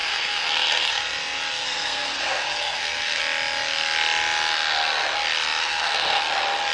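Electric dog-grooming clippers running with a steady hum while clipping the fur on a dog's muzzle.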